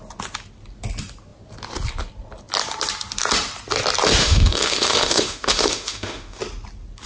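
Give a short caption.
Slime being squeezed out of a plastic piping bag and squished between the fingers.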